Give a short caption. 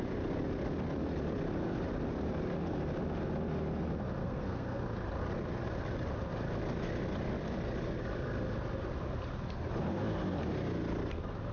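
Dirt bike engine running steadily under changing throttle as it is ridden, mixed with a steady rushing noise.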